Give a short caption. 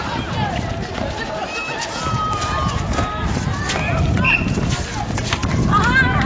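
Netball play on an outdoor hard court: players' running footsteps slapping and scuffing on the surface, mixed with scattered calls and shouts from players and onlookers.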